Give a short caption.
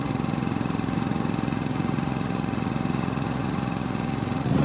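Yamaha EF2400iSHC inverter generator's single-cylinder four-stroke engine running steadily under the RV air conditioner's fan load.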